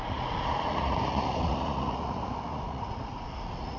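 Rushing wind and road noise heard from a moving bicycle, with tyres rolling on asphalt. It swells about a second in, then eases.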